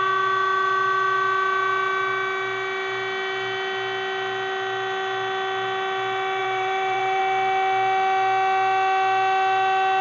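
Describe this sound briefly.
Hydraulic power unit of a Zwack F-20 upender, an electric motor driving a hydraulic pump, running with a steady whine of several tones over a faint rapid pulsing.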